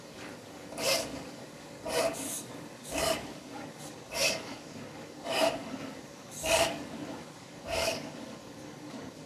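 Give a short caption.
Drum-type drain-cleaning machine feeding its cable into a clogged drain line.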